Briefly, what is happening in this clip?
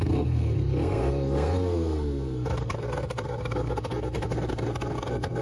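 Yamaha R15 M's 155 cc single-cylinder engine revved hard through an aftermarket slip-on exhaust, with sharp pops and crackles of backfire: flame shoots from the silencer tip. Quick blips up and down open the stretch.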